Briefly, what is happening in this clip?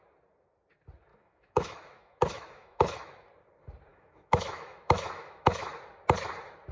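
Walther PDP pistol firing about a dozen shots in uneven strings of one to four, each a sharp crack with a short echo.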